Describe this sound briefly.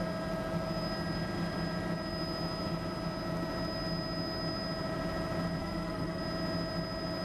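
Bell 206B-III JetRanger III helicopter in level flight, heard from inside the cabin: a steady, loud drone of rotors and turbine with a constant high whine, unchanging throughout.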